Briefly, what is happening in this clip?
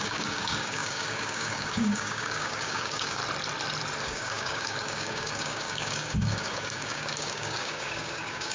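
Bathroom tap running steadily into a sink.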